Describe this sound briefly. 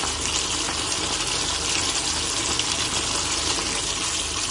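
Thick tamarind gravy (puli kuzhambu) boiling steadily in a kadai.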